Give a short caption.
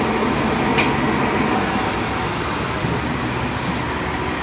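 Steady street traffic and idling vehicle engines, a constant low hum under road noise.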